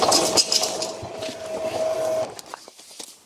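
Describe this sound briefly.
Electric cement mixer running with a steady motor hum while its drum is tipped and a wet 1:4 cement-and-sand mortar pours out onto brick rubble, with two short squeaks along the way.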